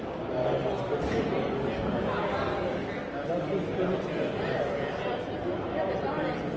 Politických vězňů, Nové Město, Česko - Ambience in Kantýna restaurant
Busy afternoon in Kantýna restaurant/cantine. People eating, chatting. Dishes and cutlery.
Zoom H2n, 2CH, on table.
Hlavní město Praha, Praha, Česká republika, 5 July 2019